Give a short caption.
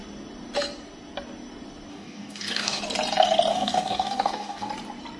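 Orange juice poured from a plastic juicer jug into a baby bottle.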